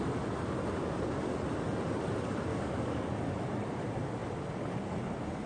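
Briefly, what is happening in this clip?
Mountain river rushing over rocks and small rapids.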